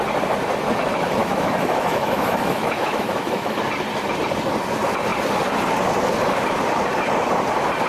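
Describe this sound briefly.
An EMD GT42ACL diesel-electric locomotive and its LHB passenger coaches passing at speed.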